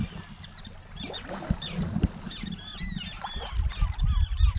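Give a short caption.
A large colony of waterbirds calling continuously: many short, overlapping, high-pitched calls.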